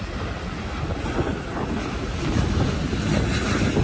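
Airbus A350-900's Rolls-Royce Trent XWB jet engines rumbling on final approach, a steady noise growing gradually louder as the airliner nears, with wind buffeting the microphone.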